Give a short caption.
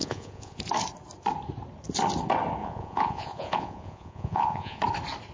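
Handball rally: the small rubber ball slapped by hand and bouncing off the concrete walls and floor of the court. It comes as about a dozen sharp, irregular slaps, each with a short ringing echo off the concrete.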